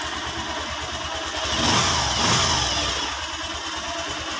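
Bajaj Rouser 220's single-cylinder engine idling just after starting, with one brief rev about two seconds in before it settles back to an even idle.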